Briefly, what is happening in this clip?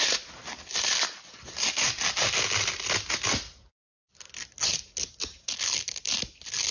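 Dry foam kitchen sponge being ripped apart by hand, a fast run of short crackling tears as the foam is pulled into small pieces.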